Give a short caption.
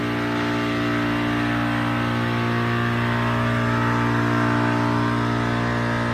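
Four scroll compressors of a Multistack modular water chiller running together at full stage. The sound is a steady hum and whine that slowly swells and fades in a wavering beat.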